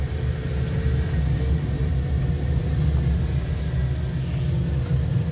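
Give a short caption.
Car engine and tyre rumble heard from inside the cabin while driving, a steady low rumble with the engine note slowly rising and falling as the car slows and picks up speed.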